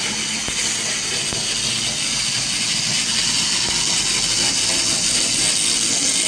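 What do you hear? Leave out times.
Dapol Terrier 0-6-0 model locomotive running on a model railway, its small electric motor and gearing giving a steady high whine with the rattle of wheels on track.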